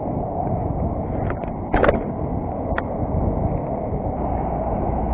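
BMX bike rolling over pavement with wind on the microphone, a steady rumbling noise. About two seconds in there is a loud, short rattling thump from the bike, and a single sharp click a second later.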